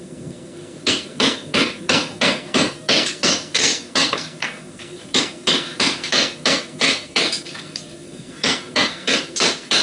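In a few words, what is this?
woodworking tool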